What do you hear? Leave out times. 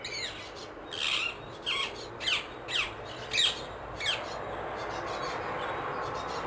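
Rose-ringed parakeet calling.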